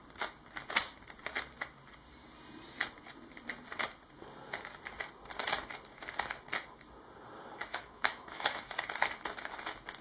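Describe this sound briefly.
Qiyi Valk3 Elite M magnetic 3x3 speed cube being solved by hand, its tensions loosened a quarter turn: irregular runs of quick plastic clicks and clacks as the layers are turned, with short pauses between them.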